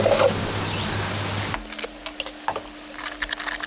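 Wet stone fix (reef rock cement) being stirred and scraped by hand in a plastic tub. It starts about two seconds in as a run of small, irregular clicks and scrapes, after a stretch of steady low hum.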